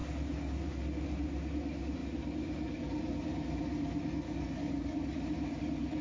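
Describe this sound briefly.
A 1980s squarebody pickup's engine idling steadily, with a low, even hum and no revving.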